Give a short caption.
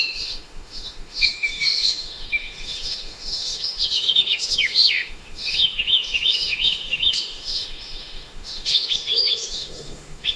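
Birds singing and chirping in a dense, continuous chorus of overlapping calls and quick trills.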